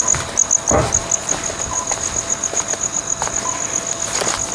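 Crickets chirping in a steady high-pitched trill, pulsing unevenly in the first second, with a single knock about a second in.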